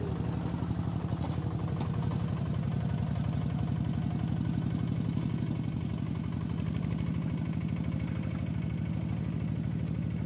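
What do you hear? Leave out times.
A small engine running steadily at idle: an even low hum with a fast regular beat that does not change.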